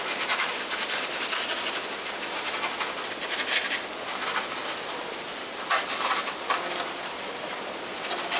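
Paintbrush scrubbing and dabbing thick acrylic paint onto canvas in short scratchy strokes, with a sharper stroke about five and a half seconds in, over a steady hiss of rain.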